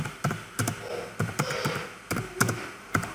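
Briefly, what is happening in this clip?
Typing on a computer keyboard.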